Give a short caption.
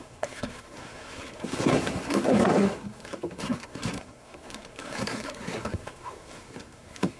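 Firewood being handled in a woodshed and set into a tub: scattered knocks, clunks and rustling.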